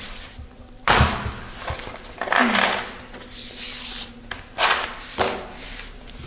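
Books and papers handled on a desk: a few knocks as books are closed and set down, the loudest about a second in, with paper rustling as sheets and books are slid across the desktop.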